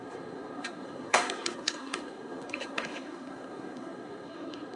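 Plastic wall-plug power adapter and its cord being handled: a sharp knock about one and a half seconds in, then several light clicks and clinks.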